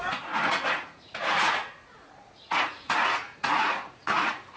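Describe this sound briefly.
A utensil scraping and rubbing across a large round metal baking tray as a creamy layer is spread over it: a quick run of strokes.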